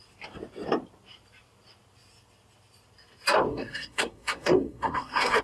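Old gasket residue being scraped off the furnace where the inducer motor mounts: a couple of faint scrapes about half a second in, then a run of louder, quick scraping strokes from about three and a half seconds.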